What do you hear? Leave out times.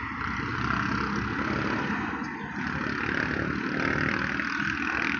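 Steady outdoor background noise: a low rumble under an even hiss, with no distinct gull call standing out.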